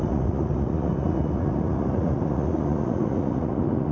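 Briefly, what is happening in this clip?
Steady machinery noise on a ship's deck: a constant hum carrying two steady low tones.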